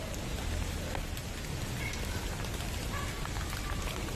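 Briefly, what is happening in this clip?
Steady rain.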